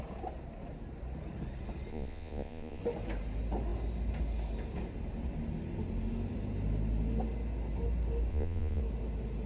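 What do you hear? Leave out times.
Car driving slowly in city traffic: a steady low rumble of engine and road noise that swells and eases, with scattered short knocks. Indistinct voices sound faintly over it.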